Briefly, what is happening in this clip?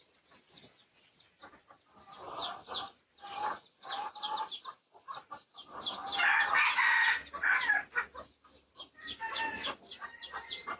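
Junglefowl calling.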